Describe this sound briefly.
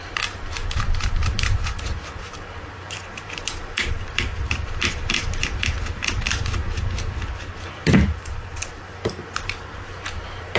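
Mini screwdriver backing out the small screws that hold the Baitrunner clutch plate on a Shimano Baitrunner 6500B spinning reel: a run of light metal clicks and scrapes over a low rumble of the reel body being handled.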